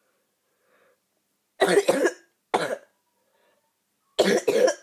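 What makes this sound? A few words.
cough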